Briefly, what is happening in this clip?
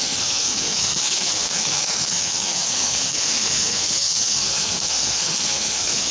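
Sauce-glazed chicken drumsticks sizzling on a gas grill.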